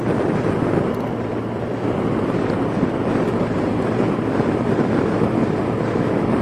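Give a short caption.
Steady wind rush on the microphone with the even hum of a Yamaha FJR1300A's inline-four engine and tyres, cruising at a constant highway speed of about 100 km/h.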